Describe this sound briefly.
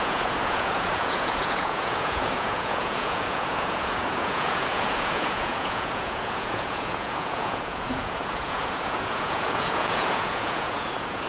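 Steady outdoor wash of light wind and rippling sea water around a wading angler, with faint short high sounds now and then.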